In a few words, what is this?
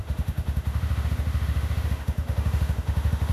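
ATV engine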